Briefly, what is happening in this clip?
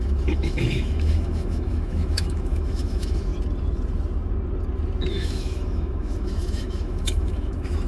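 Chewing a crispy chicken sandwich, with faint mouth clicks and a couple of soft rustles, over a steady low rumble in a car cabin.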